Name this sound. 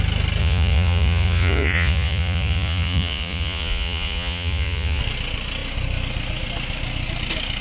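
SUV engine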